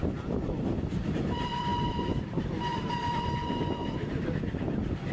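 Steam locomotive's whistle sounding twice, a short blast then a longer one, over the steady rumble and clatter of the vintage carriages running along the track.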